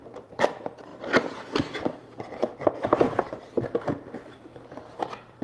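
Cardboard box being opened by hand, its lid lifted off a foam insert: a faint, irregular series of scrapes, taps and rustles of card.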